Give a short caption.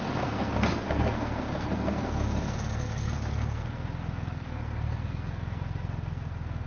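Diesel engines of heavy off-road trial trucks revving and labouring, the engine note rising and falling in surges.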